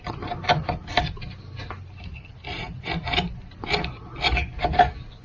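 A small hand carving tool cutting and scraping into cottonwood bark in quick, irregular short strokes, roughly three a second.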